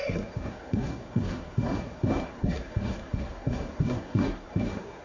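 Gloved hand rubbing tile grout into a mosaic of small tiles, in repeated strokes about two and a half a second. A brief ringing tone right at the start.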